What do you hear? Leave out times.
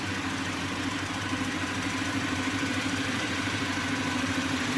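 Diesel engine of heavy earthmoving machinery running steadily.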